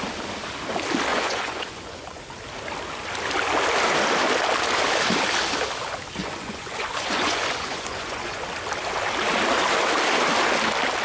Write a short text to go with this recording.
The sound of the sea in the morning recorded next day with Zoom H2n